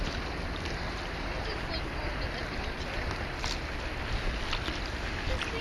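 Wind buffeting the microphone in a low, steady rumble over choppy water lapping around a kayak, with a few faint ticks.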